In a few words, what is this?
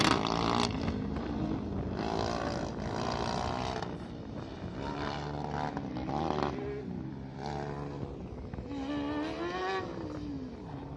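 race car engine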